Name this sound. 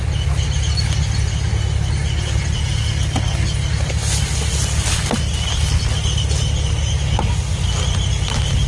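hoe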